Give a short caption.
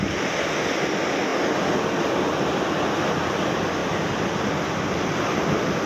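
Ocean surf breaking and washing up a sandy beach, with wind buffeting the microphone. The wash swells and eases.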